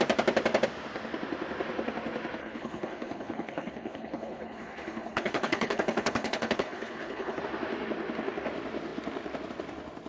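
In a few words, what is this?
rotary cannon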